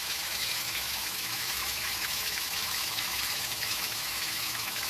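Water gushing steadily out of a brass pressure relief valve on a tankless water heater's isolation valve kit, its lever held open by hand to test the valve.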